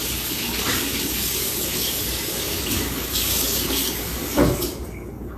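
Kitchen faucet running steadily into a sink, cutting off about four and a half seconds in.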